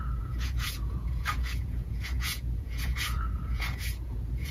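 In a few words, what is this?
trading cards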